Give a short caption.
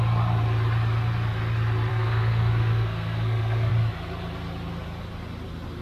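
Unimog 404's petrol straight-six engine running steadily.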